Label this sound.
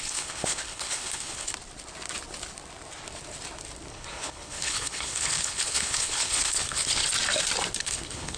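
owl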